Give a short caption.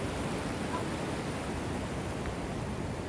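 Ocean surf breaking and washing up the beach as a steady, even rush.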